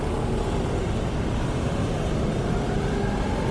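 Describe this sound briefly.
Vintage Vespa Sprint's two-stroke single-cylinder engine running under way, mixed with wind rumble on the microphone and street traffic.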